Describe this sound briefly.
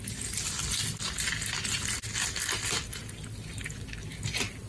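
Hands squishing and pressing a pile of Orbeez water beads in a glass dish: faint wet squelches and soft crackling clicks of the beads.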